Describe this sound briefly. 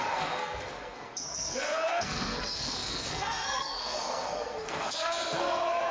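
Live basketball game sound in a gym: a ball bouncing on the hardwood floor, mixed with players' shouts and calls, echoing in the large hall.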